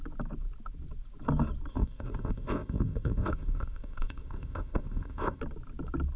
Lithuania, Karveliskis, contact with reed
contact microphones on a single reed
5 July, 14:45